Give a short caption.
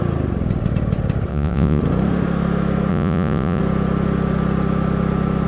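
MaXpeedingRods MXR4500i inverter generator's four-stroke petrol engine running steadily.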